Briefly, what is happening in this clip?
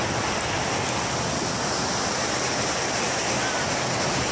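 Ocean surf breaking on a sand beach: a steady rushing wash of noise.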